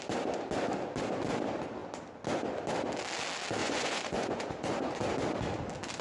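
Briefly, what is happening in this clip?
Aerial fireworks going off in quick succession: a dense, unbroken run of bangs and crackling.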